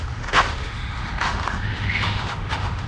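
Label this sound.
footsteps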